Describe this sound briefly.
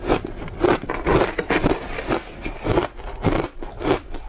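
Crushed ice being bitten and chewed close to a lapel microphone.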